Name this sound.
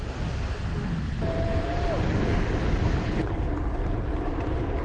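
bicycle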